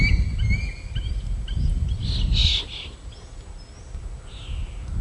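Small birds chirping and whistling in short rising notes, with a louder, harsher call about halfway through, over a gusty low rumble of wind on the microphone.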